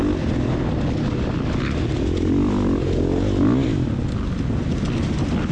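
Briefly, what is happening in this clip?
GasGas MC 450F dirt bike's single-cylinder four-stroke engine, ridden hard at race pace, revving up and down constantly as the throttle opens and closes and the gears change.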